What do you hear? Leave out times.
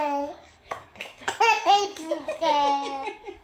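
Toddler girl laughing in three long, high-pitched bursts, with a few light hand claps in between.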